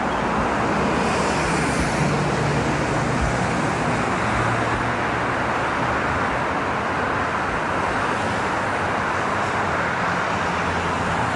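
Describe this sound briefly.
Steady road-traffic noise, with the hum of passing vehicles coming and going.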